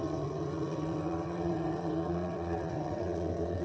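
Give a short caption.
A car engine running steadily at speed, its pitch dipping and rising a couple of times as the revs change.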